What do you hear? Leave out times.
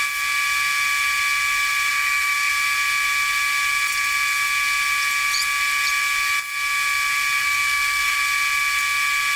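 A steady high-pitched machine whine over a loud hiss, holding one pitch and level throughout, with a few brief dips.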